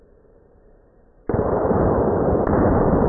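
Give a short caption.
Tannerite charge in a beaver dam detonating.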